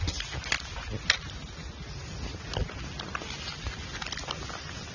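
Handling noise: fabric rustling and rubbing over the microphone, with scattered sharp clicks and crackles, the loudest two in the first second and a half.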